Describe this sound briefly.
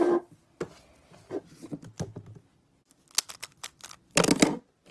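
Plastic Rubik's cube being turned fast in a speed solve: irregular bursts of clicking, rattling turns.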